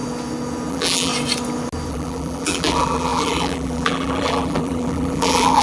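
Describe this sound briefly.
Scattered sharp clinks and knocks of a stainless steel cooking pot, its lid and a metal spoon, over a steady electrical hum.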